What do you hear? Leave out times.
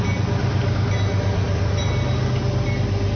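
Train rolling past with a loud, steady low rumble and a few faint, brief high squeals.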